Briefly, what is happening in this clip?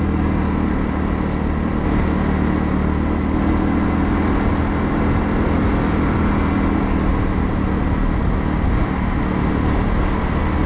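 Royal Alloy GT150 scooter's single-cylinder four-stroke engine running steadily while riding, with a rush of wind and road noise over it.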